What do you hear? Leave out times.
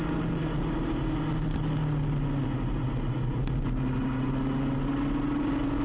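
Motorcycle engine running hard on a race track, heard loud and close through a camera mounted on the bike, with constant wind and road noise.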